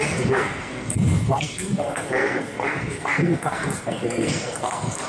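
People talking in a large sports hall, with a few sharp table tennis ball clicks from play on the tables.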